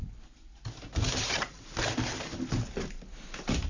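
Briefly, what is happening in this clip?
Plastic wrapping crinkling and rustling in irregular bursts as a taped-up packaged part is handled, with a few dull knocks from the handling.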